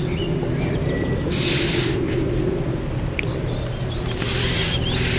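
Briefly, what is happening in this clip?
Small birds chirping over a steady outdoor background.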